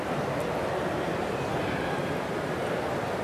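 Hot sauté pan of butter and crawfish sizzling as rice wine vinegar is poured in: a sudden, steady sizzle as the liquid hits the hot pan.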